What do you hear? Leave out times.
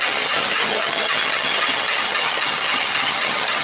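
Fully automatic horizontal labeling machine running.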